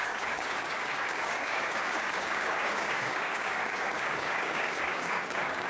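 Audience applauding in a hall, steady throughout and fading out just after the end.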